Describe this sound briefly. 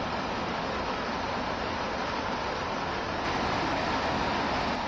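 Waterfall rushing steadily: white water falling over rock into a plunge pool, a dense, even roar.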